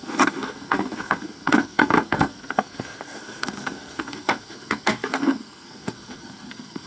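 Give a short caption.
Plastic SH Figuarts action figure being handled and posed.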